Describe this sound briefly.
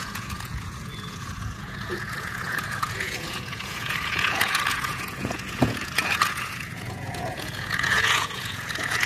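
A small battery-powered toy car running on a bendable plastic track, its motor whining steadily, with irregular clicks and rattles from the plastic track pieces.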